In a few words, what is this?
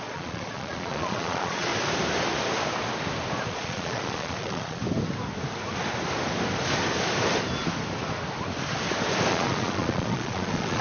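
ocean waves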